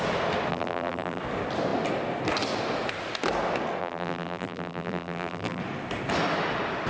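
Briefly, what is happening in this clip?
Skateboards rolling over wooden ramps and concrete, with many sharp clacks and thuds at irregular times as boards pop, hit rails and ledges, and land.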